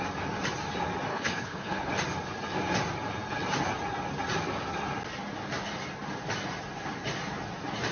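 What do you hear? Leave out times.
Bolt-making machine running.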